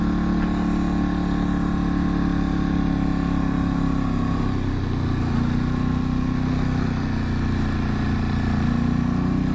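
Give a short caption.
850 cc Polaris ATV engine running steadily under way on a gravel trail, heard from on board.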